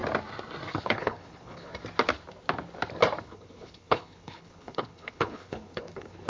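Irregular light knocks and clicks, several a second, of a wash brush and soap bucket being handled.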